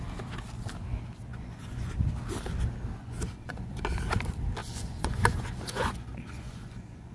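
Hands opening a rigid cardboard album box and handling the card and paper inside: scattered light taps, scrapes and rustles, busiest in the middle, over a low steady rumble.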